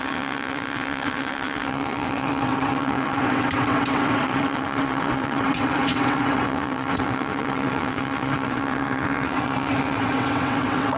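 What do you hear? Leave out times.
Fat sizzling in a non-stick frying pan, a steady hiss with a steady hum beneath it, and a few sharp clicks as a wooden spatula knocks the pan while stirring.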